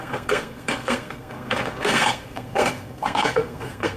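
Hard plastic parts of a Nerf Modulus blaster clicking and knocking together as a barrel attachment is handled and fitted on: a string of short, irregular clicks and clacks.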